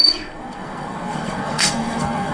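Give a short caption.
Lathe parting tool cutting into a spinning piston blank and squealing with a high, steady whine in two long spells.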